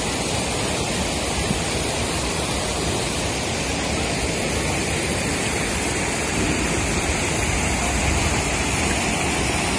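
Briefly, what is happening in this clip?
Steady rush of a stream of water cascading over sandstone rocks at a small waterfall.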